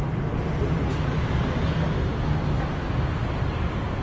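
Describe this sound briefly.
Steady street traffic, mostly motorbikes and scooters passing.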